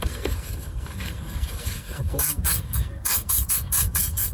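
WD-40 aerosol can spraying penetrating oil onto the rear differential's plugs in a quick run of short hissing squirts, about four a second, starting a little over two seconds in.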